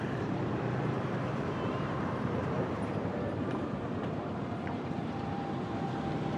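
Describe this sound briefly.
Outdoor street ambience: traffic running with short horn toots and a murmur of voices.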